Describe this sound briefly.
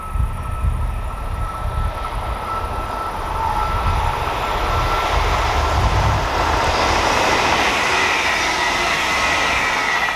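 An ICE high-speed electric train passing at speed along the mainline.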